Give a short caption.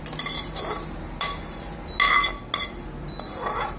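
A spatula scraping and knocking against a non-stick kadai as roasted vermicelli is emptied onto a plate: irregular clinks and scrapes.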